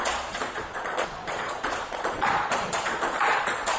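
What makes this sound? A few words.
table tennis ball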